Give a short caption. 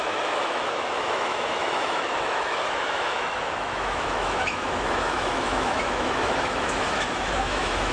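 Freight train passing close by behind an electric locomotive.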